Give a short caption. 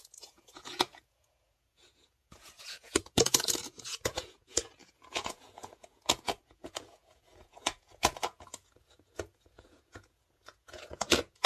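Slime being squeezed, stretched and pressed by hand, its trapped air bubbles popping in irregular clusters of sharp clicks, with quiet gaps between.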